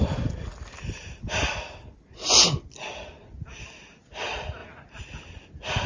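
A hiker breathing hard from the exertion of a long, steep climb: a string of short, hissy breaths in and out, the loudest about two and a half seconds in, with soft footfalls on the leafy trail in the first second.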